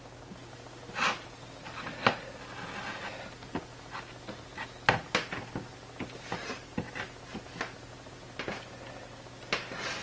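Scattered light clicks and scrapes of a hot plastic-welding iron's tip working along a cracked plastic headlight mount, over a faint low steady hum.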